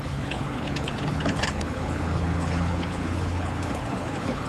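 Irregular light metallic clicks and taps as a hand Torx driver works the window regulator motor's mounting bolts and the motor is worked loose, over a steady low hum.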